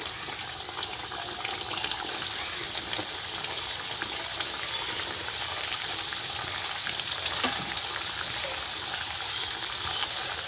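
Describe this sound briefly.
Nimki dough pieces deep-frying in hot oil in a steel wok.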